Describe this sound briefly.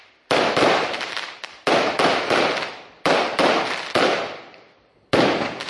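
Aerial fireworks bursting.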